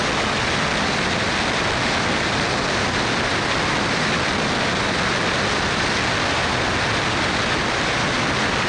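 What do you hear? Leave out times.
Cessna 210 Turbo Centurion's turbocharged six-cylinder engine and propeller running steadily in flight, heard as a constant, even rush mixed with airflow noise.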